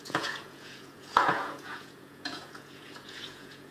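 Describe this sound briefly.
Rice with vegetables and chicken being stirred in a pot.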